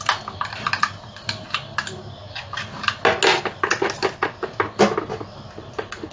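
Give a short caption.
Spoon beating a paste-thin liquid in a glass bowl.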